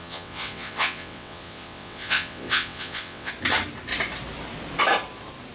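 Shell of a grilled giant freshwater prawn being cracked and pulled apart by hand: a string of about ten short crisp cracks and snaps, the loudest a little after five seconds in.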